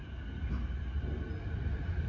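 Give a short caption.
JR East E233-series electric train pulling out and accelerating, its traction motor whine rising in pitch as the running noise of the cars grows louder.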